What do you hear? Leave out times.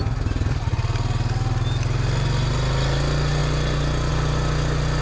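Quad (ATV) engine running while being ridden.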